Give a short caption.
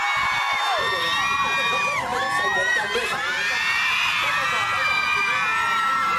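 Audience cheering and screaming, many high-pitched voices overlapping loudly.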